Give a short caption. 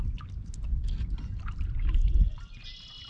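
Water lapping and trickling against a canoe hull.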